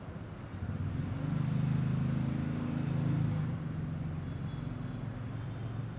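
Motor vehicle engine in passing street traffic, swelling about a second in and loudest for the next two seconds or so, then easing back to steady traffic noise.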